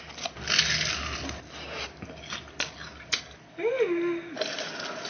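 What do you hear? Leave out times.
Close-up handling of crispy fried chicken in a paper takeout box: scattered clicks and rustles as pieces are picked up.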